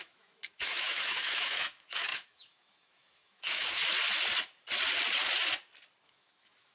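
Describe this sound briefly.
Makita cordless impact driver hammering as it drives an M10 threaded stud into a wooden beam through a 1/4-inch hex stud adapter.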